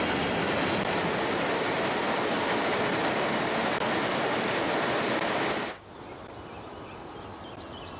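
Loud, steady machinery roar of the generating sets in the underground machine hall of the Vianden pumped-storage power station. It cuts off suddenly about six seconds in, giving way to quiet open-air ambience with a few high bird chirps near the end.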